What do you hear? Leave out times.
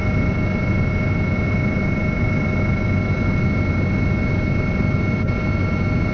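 Helicopter running steadily: a loud low rumble with several constant whining tones above it, holding unchanged throughout.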